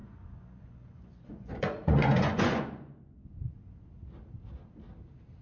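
A steel framing square being moved off a plastic truck-bed liner: a clunk and scrape about one and a half seconds in, then quiet handling.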